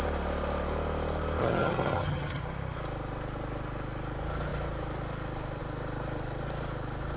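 Three-wheeled motorcycle's engine running while riding. The revs drop about two seconds in, then hold steady at a lower pitch.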